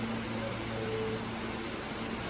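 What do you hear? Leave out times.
R160 subway train running through the station: a steady rumble of wheels and motors with a low hum.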